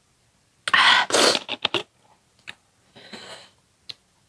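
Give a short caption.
Close-miked eating and breathing sounds: scattered small mouth clicks and smacks.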